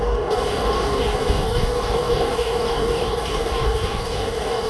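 Road bike rolling on asphalt: wind rushing over the bike-mounted camera's microphone and tyre rumble, with a steady hum.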